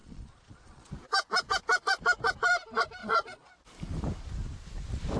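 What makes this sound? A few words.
goose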